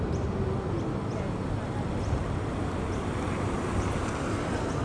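Steady jet noise from an Airbus A350's twin Rolls-Royce Trent XWB turbofans passing overhead, swelling slightly toward the end. Faint short high chirps recur every second or so.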